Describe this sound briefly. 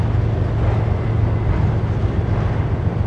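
BNSF freight train of autorack cars rolling past with a steady low rumble.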